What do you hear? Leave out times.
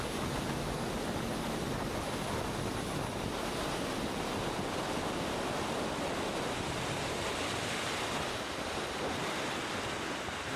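Honda CBR600F3 inline-four engine with wind rush, heard from the bike while riding.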